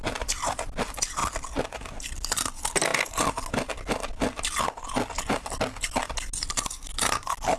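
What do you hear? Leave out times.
Rapid, continuous crunching and crackling of frosted ice being chewed close to a clip-on microphone.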